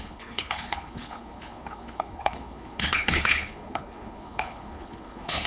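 Metal spoon clinking and scraping against small glass mason jars as relish is spooned in and stirred. Scattered light clinks, a short run of scraping about two and a half seconds in, and a longer stretch of scraping and clinking near the end.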